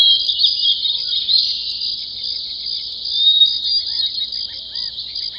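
Steady, high-pitched chorus of chirping insects, with a few faint bird chirps.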